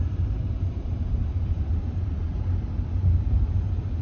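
Steady low rumble of a car's engine and tyres on the road, heard from inside the cabin while it is being driven.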